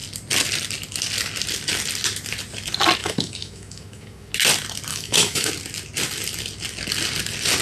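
Clear plastic bag crinkling and crackling as a coiled headphone cable is handled and unwrapped from it. There is a short lull about three and a half seconds in, then two sharp loud crackles.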